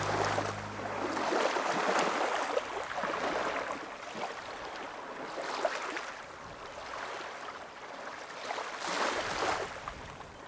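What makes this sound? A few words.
water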